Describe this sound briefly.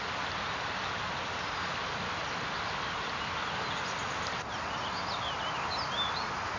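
Outdoor ambience: a steady rushing background noise, with faint bird chirps now and then, clustered around a few moments.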